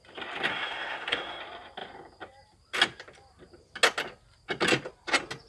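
Handling noise from mower parts or packaging: a scraping rustle for about two seconds, then four sharp clacks spread over the next few seconds.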